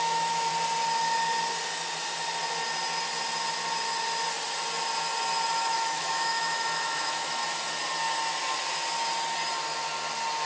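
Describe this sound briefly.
Electric chainsaw on a Logosol chainsaw-mill carriage ripping lengthwise through a log. The motor gives a steady high whine under load, dipping slightly in pitch now and then.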